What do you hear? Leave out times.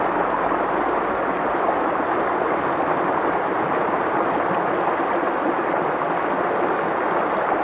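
Shallow river current rushing over a rocky riffle: an even, unbroken rush of water.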